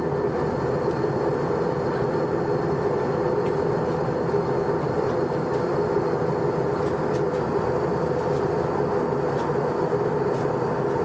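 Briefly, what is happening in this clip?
Steady cabin noise inside an Airbus A321 airliner in flight: engine and airflow noise, with a faint steady high whine over it.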